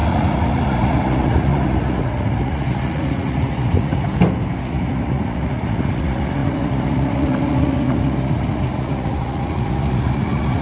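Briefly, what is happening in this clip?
Hidromek 230LC tracked excavator's diesel engine and hydraulics running steadily under working load while it digs and dumps sand.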